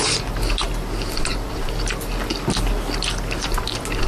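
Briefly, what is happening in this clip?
Close-up eating sounds: biting into and chewing a crisp fried bread chop.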